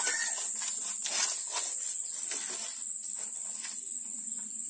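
Rustling and light clicks of brown cardboard being folded and pressed around a potted plant, over a steady high-pitched insect drone.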